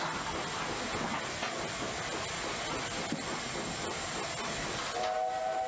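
Steady steam hiss on the footplate of LNER A4 Pacific steam locomotive No. 60007. Near the end the locomotive's chime whistle sounds for about a second and a half, a chord of three steady notes.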